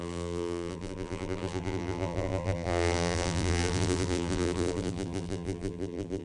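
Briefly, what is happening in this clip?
Jawa 250/353 motorcycle's single-cylinder two-stroke engine revving.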